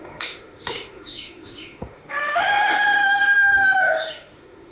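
A rooster crowing once, one long call of about two seconds, after two sharp clicks and a few faint bird chirps.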